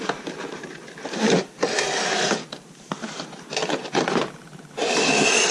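A cardboard sleeve being slid off a paperboard display box, the card rubbing and scraping against card in several stretches, the longest about a second in and near the end.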